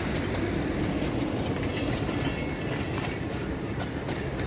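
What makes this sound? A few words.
train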